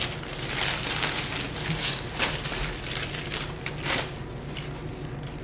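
Paper and foil fast-food wrappers crinkling in a string of short, faint rustles as a sandwich and its packets are unwrapped and handled.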